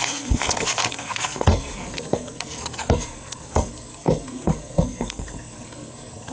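A series of sharp knocks and thumps close to the microphone at irregular intervals, the loudest in the first half, thinning out and fainter toward the end.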